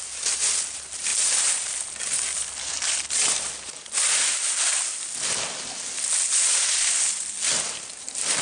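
A leaf rake dragged through dry fallen leaves and dead twigs in repeated strokes, roughly one a second, the leaves rustling and crackling. Near the end, dry leaves are gathered up by a gloved hand.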